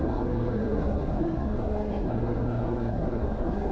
Igoumenitsa, Greece - Road to Corfu